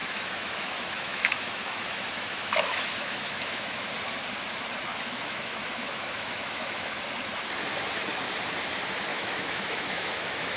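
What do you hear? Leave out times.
Stream water rushing steadily.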